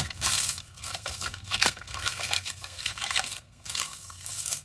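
Crumpled brown paper crackling and rustling as hands smooth it flat, in irregular strokes.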